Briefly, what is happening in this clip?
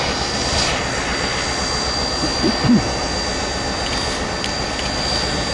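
Steady hiss of steam venting from a standing 2-6-2T tank steam locomotive, under the low drone of a diesel locomotive running in the distance.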